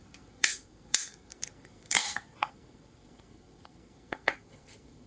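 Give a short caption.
A Heineken beer can being cracked open: sharp pops of the pull tab, each with a short hiss of escaping gas, among a few small metallic clicks.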